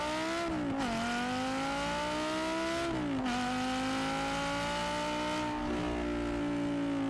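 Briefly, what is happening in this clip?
Audi R8's 5.2 FSI V10 through a Fabspeed valvetronic exhaust, heard from outside the car while driving.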